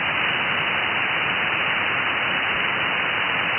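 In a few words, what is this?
radio static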